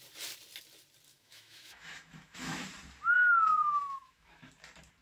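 Bubble wrap crinkling as a boxed car-audio capacitor is unwrapped. About three seconds in comes one loud whistle that falls in pitch for about a second.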